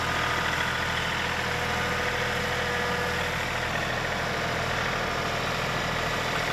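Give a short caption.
A John Deere 2038R compact tractor's three-cylinder diesel engine runs steadily under working load while its grapple handles brush, with a few short clicks.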